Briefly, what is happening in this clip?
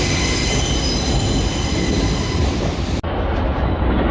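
An LNER Class 801 Azuma electric train running past along the platform, with a steady high-pitched whine over wheel-on-rail noise.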